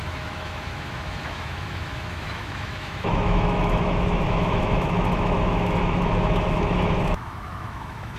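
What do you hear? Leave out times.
Tractor engines running under load while pulling reversible ploughs through stubble, heard in several short cuts. A steady drone grows louder.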